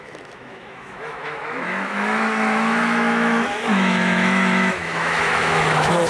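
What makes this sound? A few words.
rally car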